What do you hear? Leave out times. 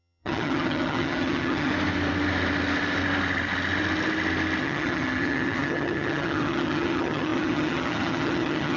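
Caterpillar 385BL excavator's large diesel engine running steadily under hydraulic load, its pitch wavering slightly up and down as it works the boom and bucket.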